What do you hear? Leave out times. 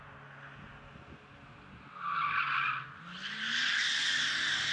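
BMW 328 (E36) straight-six engine revving up and down as the car drifts.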